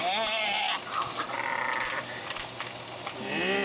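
Children's voices making drawn-out, quavering wordless moans, three in turn, the last one longest and arching in pitch: playacted zombie noises.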